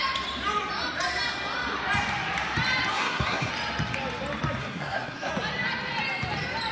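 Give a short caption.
Basketball game in a large gym: a ball bouncing on the court as players dribble, mixed with many voices of spectators and players calling out throughout.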